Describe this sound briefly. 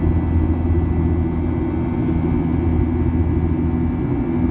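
Steady cabin noise of a Boeing 737-800 in flight, heard from inside the cabin: a constant low drone from its CFM56 jet engines mixed with the rush of air, with a few faint steady tones above it.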